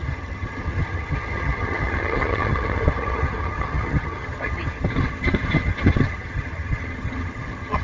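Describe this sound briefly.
Bicycle ride noise on a handlebar or body-mounted camera.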